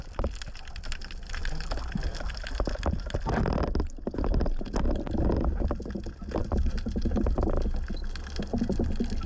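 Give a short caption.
Underwater noise picked up by the camera's microphone: a continuous rushing, gurgling water sound with many small knocks and clicks scattered through it.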